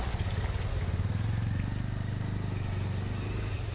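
Motorcycle engine running, a low hum that swells about a second in and eases off toward the end.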